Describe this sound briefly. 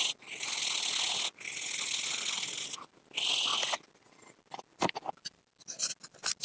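A felt-tip pen scratching on paper while drawing: many short quick strokes.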